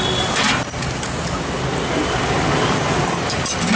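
Steady noise of busy road traffic with engines running, and a couple of short knocks.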